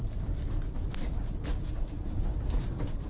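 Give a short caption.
Old wooden narrow-gauge railway carriage on the move, heard from inside: a steady low rumble of the wheels on the rails with constant irregular rattling and clicking of the wooden body and fittings.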